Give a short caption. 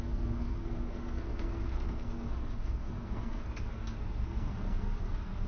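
A Mercedes-Benz Citaro CNG city bus, with its natural-gas engine, driving with a steady low rumble of engine and road.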